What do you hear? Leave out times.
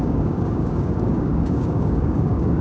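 Steady engine and airflow noise inside the passenger cabin of an Airbus A320 in flight, a low, even rumble with no change in pitch.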